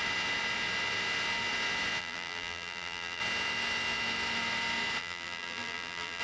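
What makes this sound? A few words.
heat gun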